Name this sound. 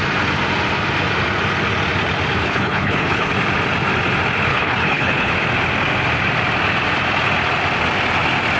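tractor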